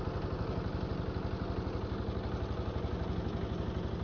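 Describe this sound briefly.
Small compact tractor's engine running steadily at low speed while the tractor is driven.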